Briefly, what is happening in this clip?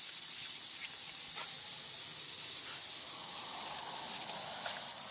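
Steady hiss of water jetting from a garden hose spray nozzle, with scattered faint ticks of spray striking.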